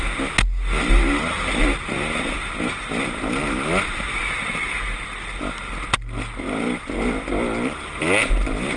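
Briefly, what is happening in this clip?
Dirt bike engine revving up and down while riding, its pitch climbing and dropping again and again with throttle and gear changes. Four sharp knocks are spread through it.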